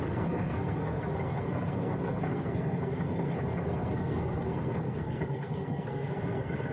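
Wind and road noise on a camera mounted on a moving Huck Cycles electric motorcycle, a steady low rush with a faint hum.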